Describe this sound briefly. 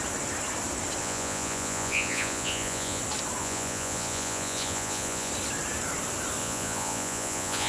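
Steady high-pitched insect chorus.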